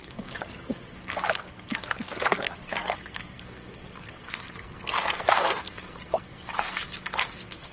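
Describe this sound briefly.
Hands splashing and sloshing through shallow muddy water, groping in the mud for fish.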